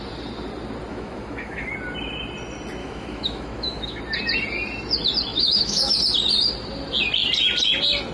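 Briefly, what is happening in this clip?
Caged finch singing.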